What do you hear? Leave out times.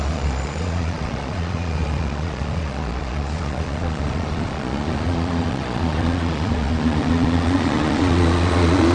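City street traffic.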